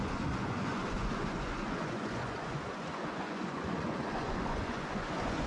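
Calm sea washing gently against the rocks, a steady hiss of water that swells and eases, with some low wind rumble on the microphone.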